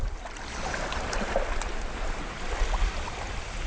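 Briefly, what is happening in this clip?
Wind buffeting the microphone in a steady, pulsing rumble, with small waves lapping on a rocky shore.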